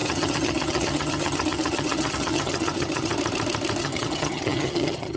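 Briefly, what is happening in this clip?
Yamato ordinary sewing machine running at speed, stitching in a fast, even rhythm.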